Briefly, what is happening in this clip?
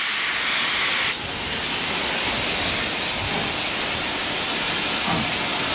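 A steam-hauled train rumbles along the rails past the platform.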